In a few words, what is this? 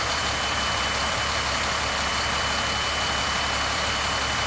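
truck engine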